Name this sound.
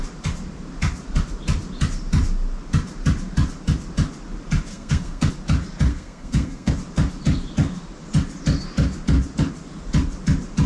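pen on paper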